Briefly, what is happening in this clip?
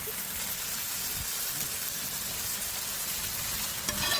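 Steady low rumble with an even hiss from a large aluminium pot of chicken masala cooking on the fire, at the half-cooked stage.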